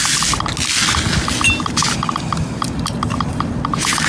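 Heavy glass ashtrays being handled and swapped on a leather surface. Two short brushing rustles come in the first second, then faint, irregular light ticks.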